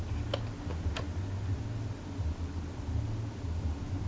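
Low steady hum and hiss of a quiet room, with two faint clicks about half a second apart from a plastic VHS tape case being handled.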